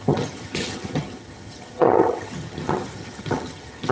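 A person moving about and handling a vinyl LP record as it is put away: footsteps and light knocks and rustles, with one sharper knock about two seconds in.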